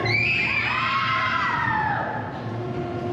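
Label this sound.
crowd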